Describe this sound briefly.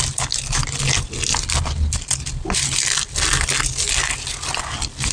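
Dry bar soap crushed and crumbled by hand: a dense run of small crunches and crackles as brittle soap flakes and chunks break apart between the fingers.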